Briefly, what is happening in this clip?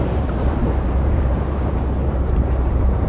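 A light sea breeze buffeting the microphone as a steady low rumble, over the wash of sea water around a kayak riding a swell.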